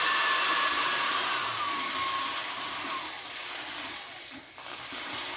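Electric drill running as it bores a wing-mount hole in an RC airplane, its motor whine dropping in pitch about two seconds in and easing off briefly near the end.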